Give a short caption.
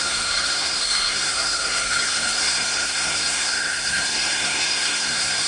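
AV-8B Harrier II's Rolls-Royce Pegasus turbofan running on the ground: a steady high whine made of several tones.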